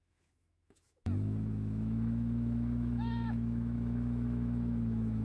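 Motor vehicle engine towing a wakeboarder across snow, running steadily at a low hum; it cuts in abruptly about a second in. A brief high call sounds about halfway through.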